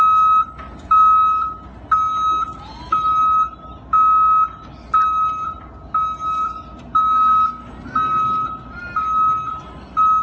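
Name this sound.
reversing beeper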